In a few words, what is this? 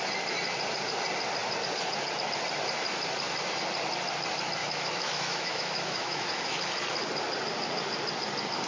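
insects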